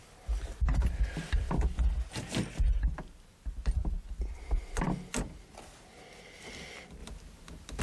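Hands working a SharkBite push-fit shutoff valve onto half-inch PEX water pipe: irregular knocks, clicks and rubbing as the fitting and pipe are handled, with heavy low thumps in the first few seconds and a few sharper clicks about five seconds in.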